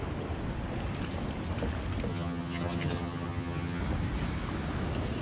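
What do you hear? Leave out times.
Wind buffeting the microphone over water lapping around a small boat, a steady rushing noise.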